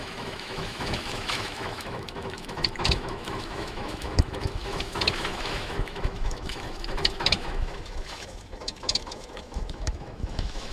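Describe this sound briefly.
Water splashing and dripping off a fishing net as it is hauled aboard a small fishing boat, with scattered splatters and knocks.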